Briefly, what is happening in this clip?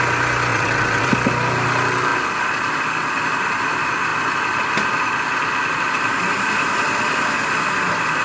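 Milling machine spindle running with an end mill side-cutting a 1018 steel block as the table feeds it past the cutter, a steady machining whine.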